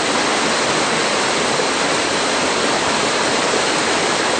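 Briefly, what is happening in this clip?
Rushing stream water running over rocks, a steady rush with no break.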